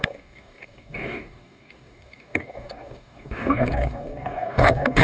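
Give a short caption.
Muffled underwater water noise with scattered soft swishes and knocks from a diver moving with a speargun.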